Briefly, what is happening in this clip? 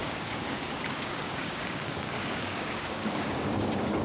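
Steady rain falling through a night thunderstorm.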